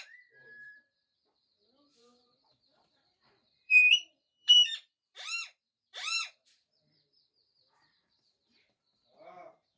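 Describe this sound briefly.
Parrot calls.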